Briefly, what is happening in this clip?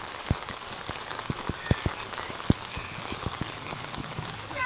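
Outdoor youth soccer game: scattered irregular thumps and knocks of the ball being kicked and players running on grass.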